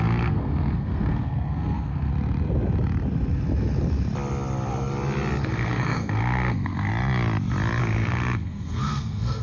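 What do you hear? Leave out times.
Dirt bike engines revving and running hard through loose sand, the pitch rising and falling with the throttle.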